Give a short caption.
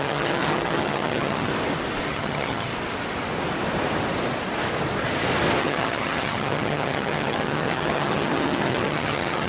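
Ocean surf.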